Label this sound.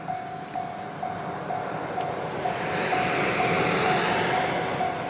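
crossing bell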